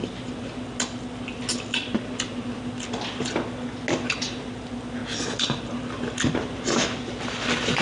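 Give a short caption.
Close-up eating sounds.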